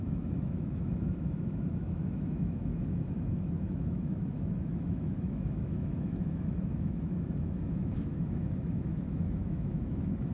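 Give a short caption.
Airbus A321 jet engines at takeoff power, heard from inside the cabin during the takeoff roll: a steady loud rumble with a faint engine whine that rises slowly in pitch.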